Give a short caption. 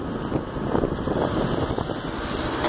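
Wind buffeting a phone's microphone on the deck of a ship under way, over the rush of water along the hull.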